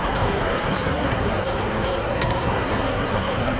M. K. Čiurlionio g., Kaunas, Lithuania - Train station - near a train getting ready to leave
Long recording of a train station atmosphere. The train is getting ready to leave, periodically producing various sounds. A few people go by, entering or exiting the train. At the end, an old man takes a phone call near the recorder. Recorded with ZOOM H5.